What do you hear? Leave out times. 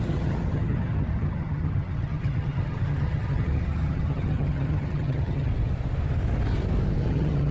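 Kawasaki Ninja 650's parallel-twin engine running while ridden, heard through a handheld phone as a loud, steady low rumble of engine, wind and road noise, with traffic around.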